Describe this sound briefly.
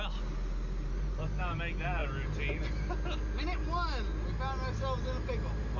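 Supercharged mini jet boat engine running and revving on a river.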